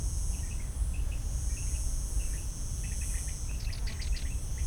Triq Tad-Dahar, Il-Mellieħa, Malta - birds in bushes
unknown birds chirping in the bushes, insects buzzing along (roland r-07)